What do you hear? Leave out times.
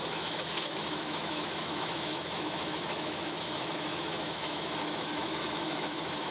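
John Deere 4020 tractor engine running steadily under load, driving a 1408 rotary cutter (brush hog) whose spinning blades and driveline chop dry grass, a dense even mechanical noise with no break.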